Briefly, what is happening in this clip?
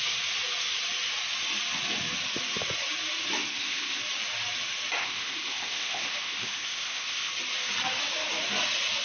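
Tomato-and-spice curry masala frying in oil in a pan with a steady sizzle, cooked down to the point where the oil separates. A spoon stirs it, with a few clicks against the pan.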